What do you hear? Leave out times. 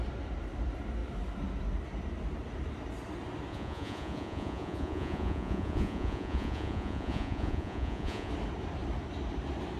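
R46 subway car running through a tunnel: a steady rumble with scattered clicks of the wheels over rail joints.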